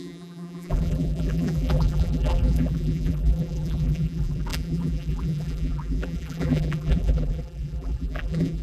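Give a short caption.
Wind buffeting the microphone on an open bass-boat deck, with water lapping at the hull and scattered short ticks and knocks.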